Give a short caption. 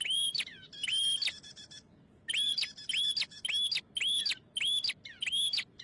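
Prenjak (prinia) lure recording.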